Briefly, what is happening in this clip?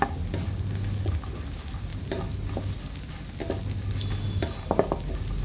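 Chopped garlic, chillies and crispy pork belly sizzling in hot oil in a nonstick wok while a wooden spatula stirs them, with occasional sharp knocks and scrapes of the spatula against the pan. This is the garlic and chillies being stir-fried until fragrant.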